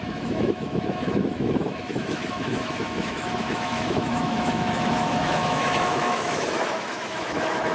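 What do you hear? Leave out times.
ALCO WDM3D diesel-electric locomotive's turbocharged V16 engine chugging as it approaches.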